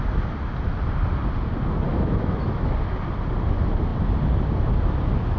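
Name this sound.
traffic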